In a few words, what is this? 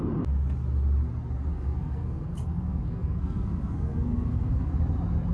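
bus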